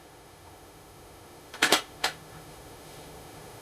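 A few sharp metallic clicks about two seconds in, a quick pair and then one more: the action of a Savage bolt-action rifle in .222 being worked as a round is readied.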